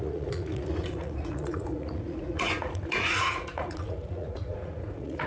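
Metal cutlery clinking and scraping on plates as macaroni is scooped up, with a few sharp clinks and a short scrape about two and a half seconds in and another clink near the end.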